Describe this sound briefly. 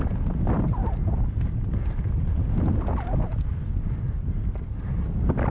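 Wind buffeting the microphone in a heavy, continuous low rumble, with the irregular knocks and rattles of a Norco Aurum downhill mountain bike riding fast over a rough, rooty and rocky trail.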